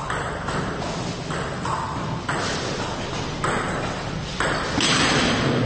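Table tennis rally: the ball clicking off the bats and the table in an irregular run of hits, about one every half second to a second, with a louder sharp sound about four and a half seconds in.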